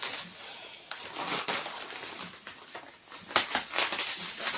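Thin plastic shopping bag crinkling and rustling in irregular bursts as it is pulled down over a head and shoulders, with a sharper crackle about three and a half seconds in.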